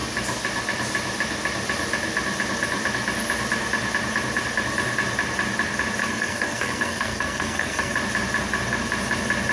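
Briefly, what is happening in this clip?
Antique hot-air (Stirling-type) lamp fan running, its heat engine beating fast and even under a steady whine. It grows slowly louder as the fan picks up speed.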